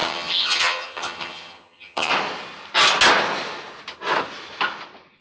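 A string of sharp sheet-metal clanks and knocks, each with a short ringing tail, as a White Westinghouse clothes dryer's front panel is worked against the cabinet to catch its bottom hooks.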